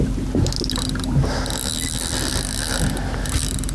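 Capricorn 4500 spinning reel being cranked under the load of a hooked fish, its gears whirring with small ticks as line is wound in.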